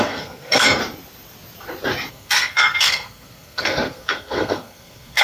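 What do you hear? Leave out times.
Dishes and cutlery clinking and clattering as they are handled at an open dishwasher's racks.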